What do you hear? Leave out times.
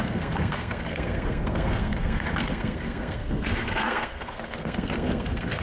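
Mountain bike rolling fast down a dirt singletrack: a steady rumble of tyres on the trail and wind on the microphone.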